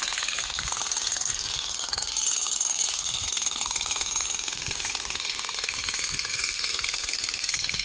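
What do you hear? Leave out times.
Jackhammer pounding in a fast, continuous stream of impacts while breaking up rocky ground.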